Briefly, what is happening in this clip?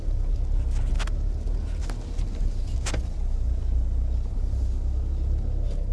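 Car driving slowly up a snow-covered road, heard from inside the cabin: a steady low engine and road rumble, with scattered sharp clicks and knocks at irregular intervals.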